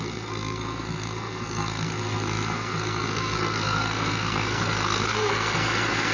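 Fiat 640 tractor's diesel engine working steadily under load as it pulls a 16-disc harrow through sand, growing louder as it comes closer.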